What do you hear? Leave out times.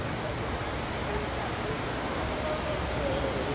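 Steady rush of water from a FlowRider double-jet sheet-wave machine, a thin sheet of water pumped at speed up over the curved padded riding surface.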